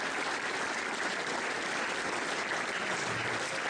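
Audience applauding, a dense steady clapping that neither builds nor fades.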